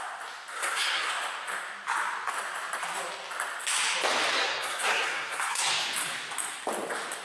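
Table tennis ball clicking off paddles and the table in a rally, with more ball clicks from other tables, echoing in a large hall. One sharp crack just under four and a half seconds in is louder than the rest.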